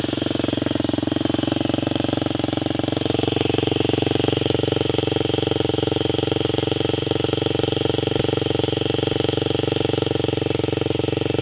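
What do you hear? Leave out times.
Honda TRX250X single-cylinder four-stroke engine breathing through a new HMF aftermarket exhaust.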